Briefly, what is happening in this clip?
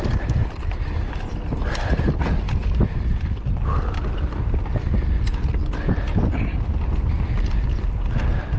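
Mountain bike ridden over a dry dirt track: wind rumble on the microphone and tyre noise on dirt.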